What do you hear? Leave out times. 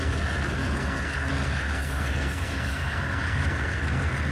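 Double-stack intermodal well cars rolling past close by, with steady wheel-on-rail noise, over the low running of the GE diesel locomotives pulling the train away under power.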